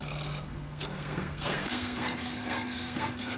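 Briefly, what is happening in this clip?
Ceramic powder-bed 3D printer running, with steady motor whine and the clatter of the print-head carriage moving over the bed.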